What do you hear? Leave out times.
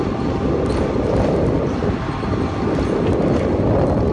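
Hong Kong double-deck electric tram running along street track: a steady rumble of steel wheels on the rails with the faint whine of its electric motors and occasional short ticks.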